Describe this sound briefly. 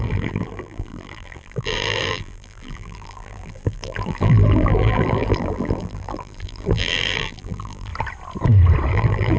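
A diver breathing through a regulator underwater.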